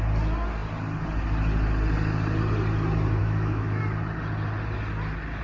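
A steady, low machine hum that holds one pitch throughout, like an engine or large fan running.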